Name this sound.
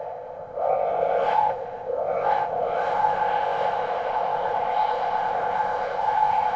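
steam locomotive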